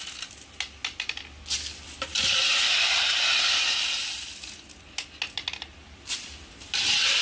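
Masses of small round beads in a plastic basket rattling and pouring as a dimpled tray is dragged through them and lifted out. The result is rushing swells of rattle, around the start, from about two and a half seconds in, and again near the end, with scattered sharp clicks of single beads in between.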